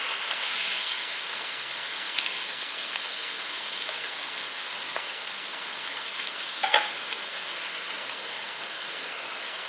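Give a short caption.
Mullu murungai vada (rice-and-thorny-drumstick-leaf patty) deep-frying in hot oil: a steady sizzle that starts suddenly as the patty goes into the oil.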